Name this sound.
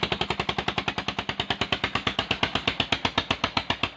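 tractor engine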